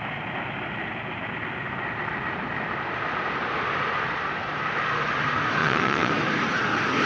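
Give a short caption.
Small business jet's engines at takeoff power as the jet rolls down the runway and lifts off.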